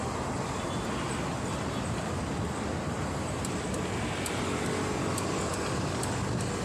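Steady road traffic noise from cars and trucks moving close alongside, heard from a bicycle riding in the bike lane, with a heavy low rumble underneath.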